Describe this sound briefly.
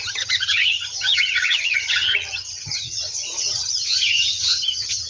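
Several caged songbirds calling at once: a dense, continuous chorus of overlapping chirps, whistles and twittering phrases that rises and falls in loudness without a pause.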